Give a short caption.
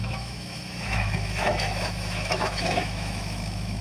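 JCB 8050 mini excavator at work: a diesel engine running steadily, with several bursts of scraping and clatter as the bucket digs soil and tips it into a tipping trailer.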